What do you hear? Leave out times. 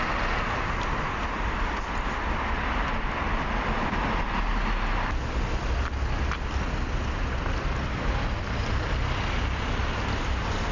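City street traffic: a steady low rumble with several vehicles passing, each swelling and fading.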